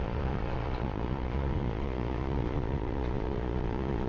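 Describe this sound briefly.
Motorbike engine running under way, its pitch shifting up and down a few times with the throttle, over a steady low rumble of wind on the microphone.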